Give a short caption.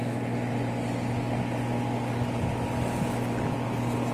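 Steady low mechanical hum of a running motor.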